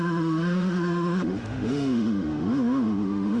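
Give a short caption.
Two-stroke Yamaha YZ125 dirt bike engine at race pace, revving hard and falling back again and again as the rider shifts and rolls off the throttle, its pitch climbing and dropping repeatedly.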